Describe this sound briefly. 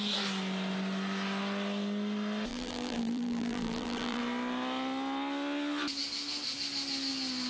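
BMW S1000RR's inline-four engine running hard, revs climbing steadily and dropping sharply several times as it changes gear.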